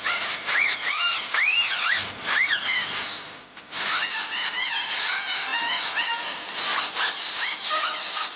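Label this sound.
air grinder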